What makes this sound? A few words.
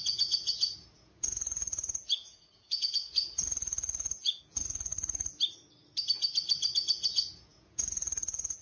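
sunbird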